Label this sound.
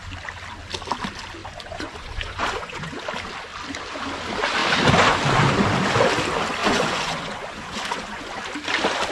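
water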